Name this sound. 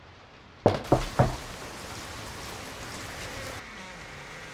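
rain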